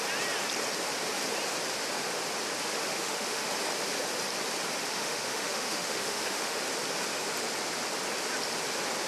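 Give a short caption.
River rapids rushing over rocks in a steady, unbroken roar of water.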